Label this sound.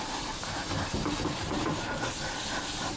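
sponge rubbing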